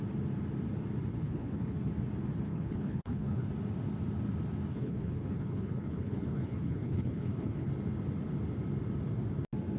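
Steady low cabin noise of a Boeing 787-10 airliner in flight. It drops out for an instant twice, at edit cuts.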